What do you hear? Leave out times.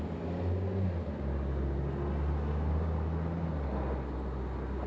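Bombardier Cobra low-floor tram approaching along the street rails.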